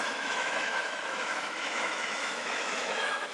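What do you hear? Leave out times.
Freight train of container and tank-container wagons rolling past close by: a steady rumble of wheels on rails with irregular knocks.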